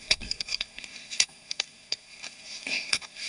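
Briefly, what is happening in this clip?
A metal pick tapping and scraping against rock around an agate nodule: a few sharp clicks.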